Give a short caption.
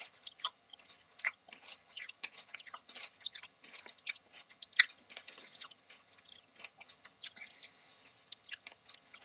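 A person biting into and chewing Cadbury Mini Eggs, the crisp sugar shells crunching.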